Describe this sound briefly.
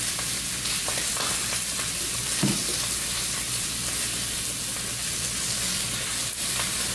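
Salmon nuggets sizzling in a frying pan in a little bacon grease and cooking spray: a steady frying hiss.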